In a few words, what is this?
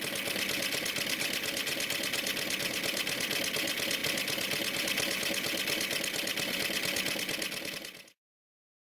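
lawnmower engine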